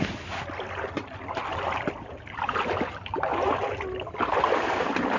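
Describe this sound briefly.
River water splashing and sloshing in repeated, irregular surges.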